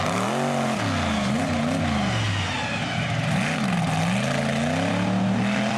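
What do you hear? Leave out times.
Mega truck engine running hard as the truck drives an obstacle course on dirt, the revs swooping up and down again and again as the throttle is worked.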